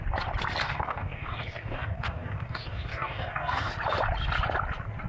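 Splashing and sloshing in shallow muddy water, with irregular small splashes and clicks as a fish is grabbed and lifted out by hand, over a low rumble.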